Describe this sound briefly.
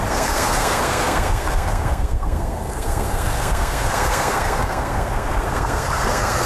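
Ocean waves breaking and washing back.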